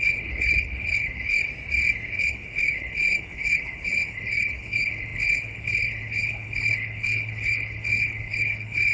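Insect chirping in a steady, regular pulse of about three high chirps a second, over a low electrical hum; both cut off abruptly near the end.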